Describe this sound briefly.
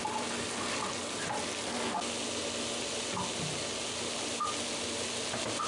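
Bora (long beans), potato and saltfish sizzling steadily in a nonstick pan while a silicone spatula stirs them, with light scrapes and taps of the spatula through the sizzle.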